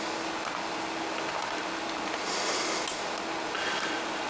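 Several sharp clicks from a computer mouse, spaced irregularly a second or so apart, over a steady hiss and a low hum.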